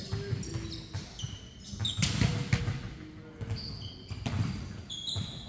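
Volleyball being hit and bouncing on a hardwood gym floor, several sharp smacks, among many short high squeaks of sneakers on the court.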